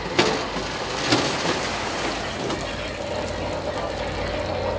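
Fishing boat's engine running steadily, with a few sharp knocks in the first second and a half. A steady hum joins in about three and a half seconds in.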